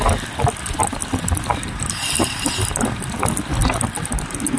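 Wind buffeting the microphone in uneven low rumbles. Scattered light knocks and clicks come from handling the spinning rod and reel.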